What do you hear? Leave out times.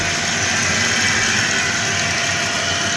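Glacier Bay dual-flush one-piece toilet tank refilling after a flush.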